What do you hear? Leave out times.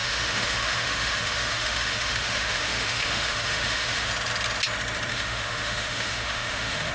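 Rotax 912 ULS four-cylinder boxer engine of a Sling 2 light aircraft running steadily at low power with a pulsing throb from the turning propeller. A few sharp clicks sound over it.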